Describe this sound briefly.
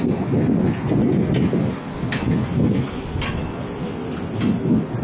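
Strong gusty wind buffeting the microphone: a low rumble that swells and drops with each gust.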